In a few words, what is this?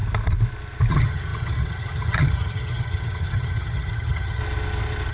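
snowmobile engine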